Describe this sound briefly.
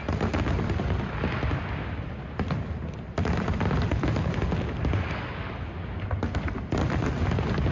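Large aerial fireworks display: shells bursting in dense, overlapping volleys of booms and crackling.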